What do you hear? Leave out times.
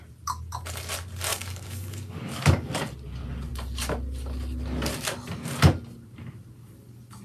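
Someone rummaging through craft supplies to find a ribbon: rustling and handling noises.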